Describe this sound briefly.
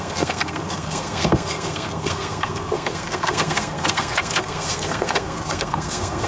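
Giant mushroom cap being hollowed out by hand and with a spoon: faint scraping and many light clicks as pieces of flesh and gills are broken off and dropped onto a wooden cutting board.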